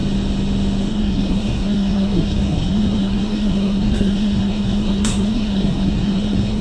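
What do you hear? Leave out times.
MTR Light Rail Phase I car running along the track, heard from inside the passenger cabin: a steady low hum over even running noise.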